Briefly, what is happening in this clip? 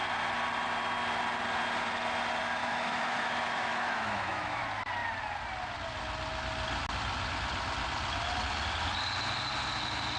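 Heavy tractor engines working under load as the Ford FW 60 four-wheel-drive tractor tows a Deutz tractor and loaded tipper through soft ground.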